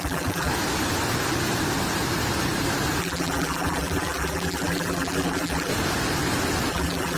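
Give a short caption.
Muddy floodwater rushing and churning through a rocky stream in flash flood, the river in spate: a loud, steady rush of water.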